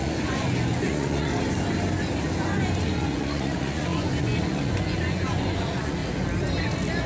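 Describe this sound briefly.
Crowd chatter from many passers-by on a busy street, over a steady low rumble.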